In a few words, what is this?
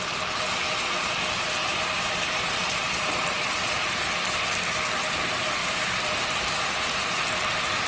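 frying sausages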